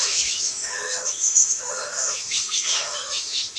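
A flock of small songbirds chirping, with many quick high chirps overlapping. Under them, a lower call repeats about once a second.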